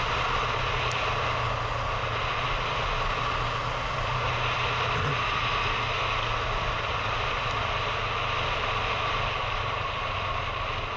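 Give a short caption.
Motorcycle engine running steadily under way.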